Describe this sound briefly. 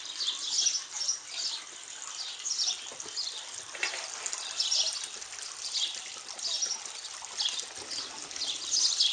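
Baby sparrows chirping continuously, many rapid high chirps overlapping with hardly a pause.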